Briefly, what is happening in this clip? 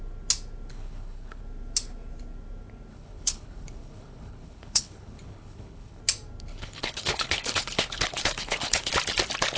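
ASMR handling sounds.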